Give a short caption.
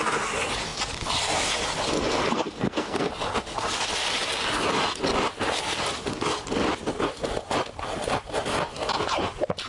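Soft freezer frost and ice being scraped and crunched close to the microphone: a dense, continuous run of crackly scrapes.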